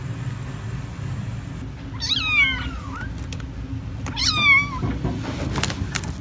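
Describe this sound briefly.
Very young Bengal kittens mewing while they are handled and lifted.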